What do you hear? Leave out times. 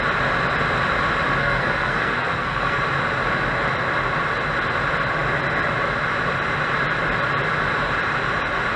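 Motorcycle riding at a steady cruising speed: an even rush of wind and road noise mixed with the engine's steady drone, with no change in speed or gear.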